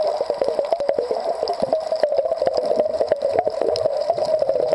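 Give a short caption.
Underwater sound picked up by a submerged waterproof compact camera while snorkeling: a steady muffled water rush with many small clicks and a few low thumps.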